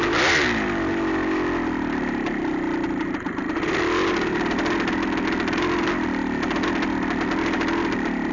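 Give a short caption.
Yamaha IT465's single-cylinder two-stroke engine under way, heard from on the bike: steady running.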